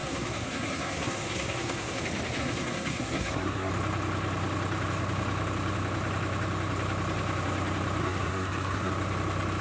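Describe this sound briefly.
Swaraj 744 FE tractor's three-cylinder diesel engine running steadily under load, driving a wheat thresher.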